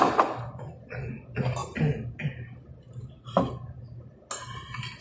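Tableware sounds while eating: a few short, sharp knocks and clinks, the sharpest a fork against a plate about three and a half seconds in, over a low steady hum.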